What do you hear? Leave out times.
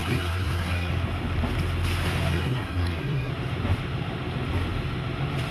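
Motorboat engine running steadily with a deep drone.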